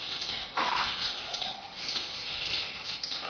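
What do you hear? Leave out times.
Birds chirping repeatedly in short high notes.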